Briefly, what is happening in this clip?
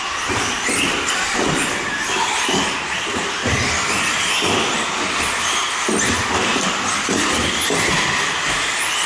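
Several electric 1/10-scale RC buggies, among them a Schumacher Cat L1 with a brushless motor, racing on a carpet track: motors and drivetrains whine up and down with the throttle over tyre noise, with frequent knocks and thuds from landings and contacts, in a large hall.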